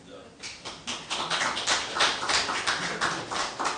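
Audience applauding: a dense patter of many hands clapping that starts about half a second in and tails off near the end.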